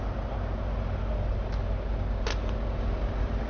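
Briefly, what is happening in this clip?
Diesel engine of a large Liebherr mobile crane running steadily with a low hum.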